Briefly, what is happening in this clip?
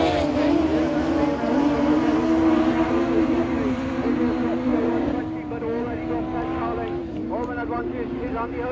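Several autograss saloon race car engines running hard together as the pack races round a dirt oval, their pitch wavering up and down as the drivers work the throttle.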